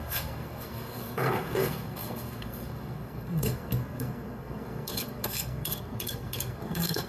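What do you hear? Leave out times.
Metal wire whisk scraping mashed banana off a ceramic plate into a ceramic bowl, clinking and tapping against the crockery.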